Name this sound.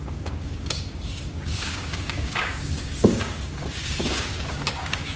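pen and paper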